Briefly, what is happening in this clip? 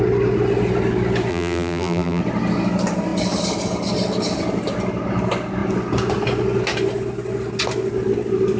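Steady droning hum of a dense mass of honeybees crowding a glass observation hive, with bees on the wing around it. A few sharp clicks break through.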